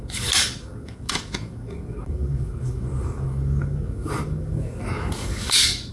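Sharp plastic snaps and clicks from 3D-printed crossbow pistol parts being handled and fitted together: two loud snaps, one just under half a second in and one near the end, with a few lighter clicks between.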